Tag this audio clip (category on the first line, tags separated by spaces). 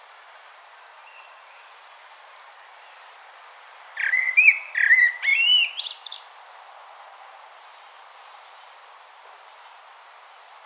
Soundscapes > Nature
urban-garden birdsong blackbird bird birds spring field-recording nature